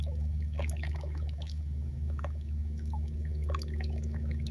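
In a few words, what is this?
engine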